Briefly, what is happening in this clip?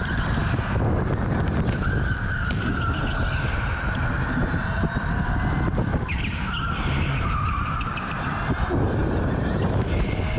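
OTL Storm electric go-kart driven hard around an indoor concrete track: the motor's whine rises and falls as it brakes and accelerates through the corners. Its tyres squeal briefly in each turn.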